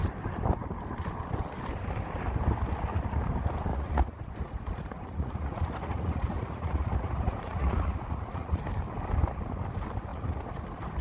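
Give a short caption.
Wind buffeting the microphone, with tyre and road noise, as an electric motorcycle rides at speed, with no engine sound.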